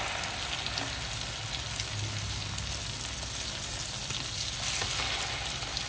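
Egg-coated chicken shami kebabs shallow-frying in hot oil in a pan, a steady sizzle.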